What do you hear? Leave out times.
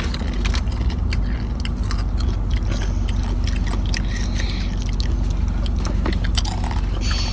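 Hot Takis rolled tortilla chips being bitten and chewed close to the microphone: irregular sharp crunches, over a steady low hum.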